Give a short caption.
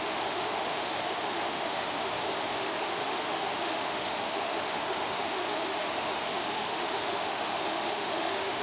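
Waterfall cascading down a rock face into a rocky river: a steady, unbroken rush of falling and tumbling water.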